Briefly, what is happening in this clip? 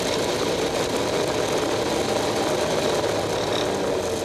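Engine and propeller of a small open-cockpit aircraft, heard from inside the cockpit.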